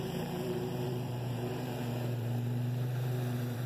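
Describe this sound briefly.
Scag Tiger Cat II zero-turn mower's engine running steadily.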